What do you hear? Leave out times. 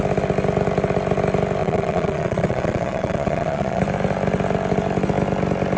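Vintage McCulloch MAC 10-10 two-stroke chainsaw idling while the low-speed circuit of its carburetor is adjusted.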